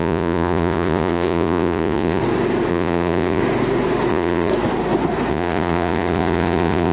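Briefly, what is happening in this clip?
Motorcycle-powered rail cart (a San Cipriano 'brujita') running along the railway track, with a steady engine and rail noise throughout.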